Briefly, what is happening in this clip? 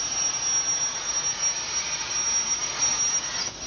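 CNC plasma cutter cutting steel plate.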